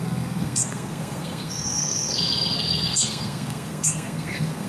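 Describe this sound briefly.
Bird chirps.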